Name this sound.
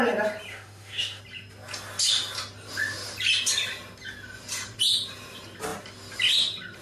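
bird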